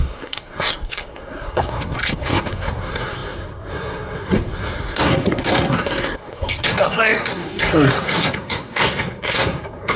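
Steel rebar being handled, with repeated sharp metallic clinks and knocks as the bars strike one another.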